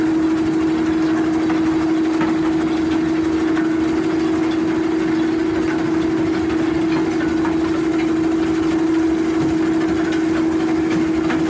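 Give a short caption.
Mobile screening plant running steadily at a constant speed: an unchanging engine drone with a strong steady hum.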